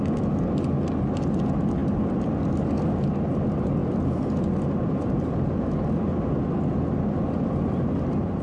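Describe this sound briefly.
Airliner cabin noise: a steady low roar from the engines and airflow.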